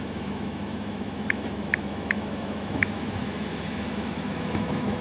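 Steady hum of a running window air-conditioner unit, with four short high squeaks between about one and a half and three seconds in.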